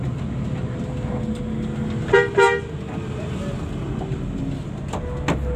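Bus engine running steadily, heard from inside the cabin, with two short horn blasts about two seconds in. Near the end there are a couple of knocks and a brief horn tone.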